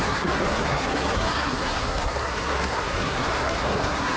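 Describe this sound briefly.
Sea surf with wind buffeting the microphone, heard as a steady low rumble under an even hiss.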